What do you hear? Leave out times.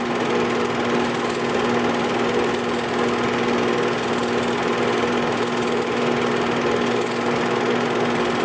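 8mm film projector running during playback: a steady, unchanging motor hum with mechanical rattle.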